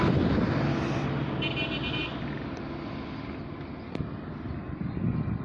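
A road vehicle passes close and its engine noise fades away over a few seconds, leaving a steadier, fainter engine hum.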